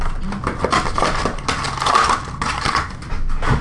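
Trading-card packaging being handled: cardboard card boxes and a plastic card holder tapped, slid and rustled, a quick irregular run of clicks and rustles with the sharpest click a little under two seconds in.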